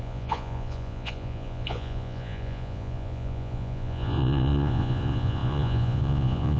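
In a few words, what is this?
dog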